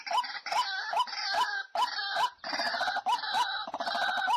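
White-breasted waterhen calling: a loud, dense run of harsh croaking 'ruak ruak' calls, with short hooked notes repeating about two to three times a second over a continuous grating chatter that dips briefly twice.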